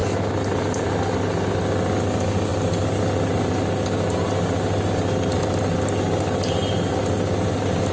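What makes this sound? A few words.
frying oil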